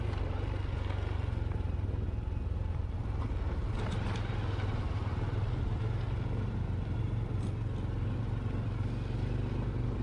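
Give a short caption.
Honda Trail 125's single-cylinder four-stroke engine running steadily on its stock exhaust as the bike is ridden, with a few faint ticks along the way.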